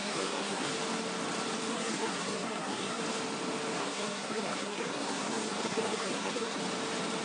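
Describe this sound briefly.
Dazzini TCI260VH quarry chain saw machine running while it cuts slate: a loud, steady mechanical drone with a constant whine over it.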